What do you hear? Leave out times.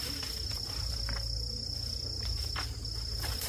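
Insects stridulating in one steady, unbroken high-pitched drone, over a low rumble, with scattered sharp knocks or taps.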